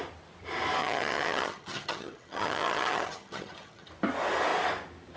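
Japanese hand plane (kanna) shaving a square wooden strip: four strokes along the wood, each about a second long, with short pauses between them.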